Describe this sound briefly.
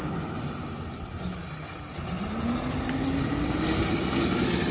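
Mack Granite garbage truck's diesel engine idling with a steady hum and a few knocks.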